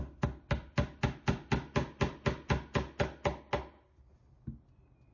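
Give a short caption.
Hammer driving an upholstery tack through a leather corner into a pre-drilled hole in a tolex-covered plywood speaker cabinet.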